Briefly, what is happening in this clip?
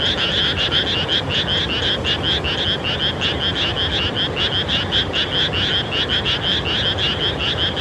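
A steady chorus of many frogs calling at once, their rapid pulsed calls overlapping into an unbroken din.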